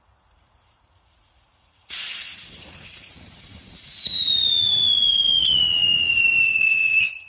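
A Geyser firework fountain firing: about two seconds in it starts with a loud hiss and a shrill whistle that slides steadily down in pitch for about five seconds, then cuts off sharply.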